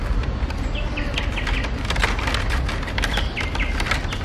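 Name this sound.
bird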